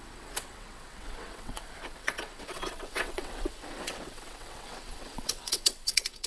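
Scattered clinks, taps and rustling as a motorcycle's steel rear axle and tools are picked up and handled, with a quick run of sharp clicks near the end.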